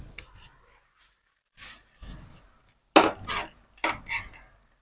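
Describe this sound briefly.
Hands handling and twisting insulated electrical wires at a joint against a plywood board: irregular rustling and scraping in several bursts.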